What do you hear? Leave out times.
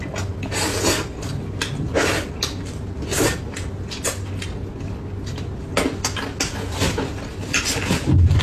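Close-miked mukbang eating: irregular wet smacks, sucks and chewing as meat is bitten and torn off chicken pieces.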